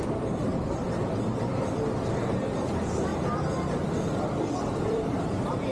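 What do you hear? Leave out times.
Busy city street ambience: steady traffic noise with a low engine hum, and voices of passers-by mixed in.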